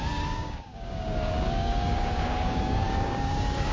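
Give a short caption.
Brushless motors of an FPV racing quadcopter (Emax 2306 2400KV with APC 5x4x3 three-blade props) whining under throttle, with wind noise.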